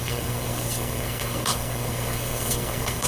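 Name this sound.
trading cards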